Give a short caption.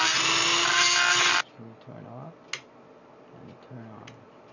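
Handheld rotary tool with a cutoff disc running at high speed and cutting into the spotlight's plastic housing.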